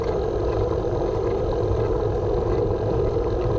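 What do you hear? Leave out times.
Steady rushing wind noise on a handlebar-mounted camera's microphone with tyre noise on tarmac as a bicycle rolls along.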